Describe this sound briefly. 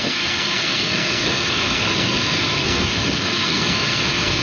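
Air hissing steadily through a hose into a large 13.6-26 tractor inner tube as it inflates, with faint tones drifting slowly lower in pitch.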